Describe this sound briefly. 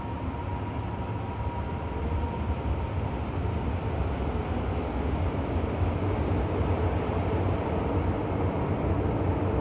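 MTR M-Train metro car running on the rails, heard from inside the carriage.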